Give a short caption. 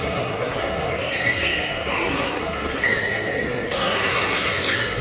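Badminton rally in a large echoing hall.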